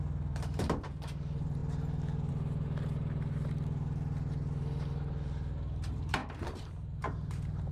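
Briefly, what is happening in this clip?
Semi truck's diesel engine idling steadily.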